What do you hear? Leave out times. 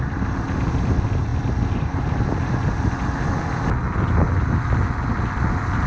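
Motorcycle riding on the road, its low rumble under steady wind noise on the microphone.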